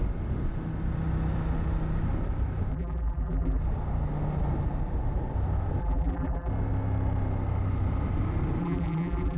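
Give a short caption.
Ducati Monster 821's 821 cc Testastretta L-twin engine running at road speed, recorded on board.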